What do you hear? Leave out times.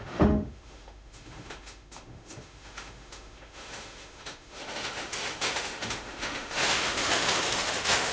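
Someone handling a wooden cupboard of an old kitchen dresser: clicks, knocks and two duller thumps as the door and its contents are moved.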